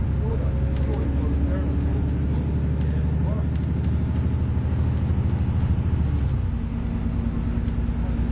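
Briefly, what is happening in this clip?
Alexander Dennis Enviro400 MMC double-deck bus heard from inside, its engine running steadily as it drives along.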